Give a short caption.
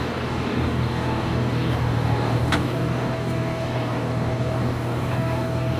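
John Deere 5075E tractor's three-cylinder diesel engine running steadily under load while the front loader works a pile of dirt.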